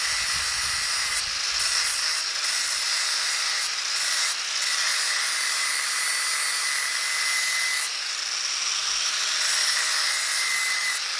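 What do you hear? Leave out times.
Angle grinder with a flap disc running against a steel sledgehammer head, a steady high whine over hiss.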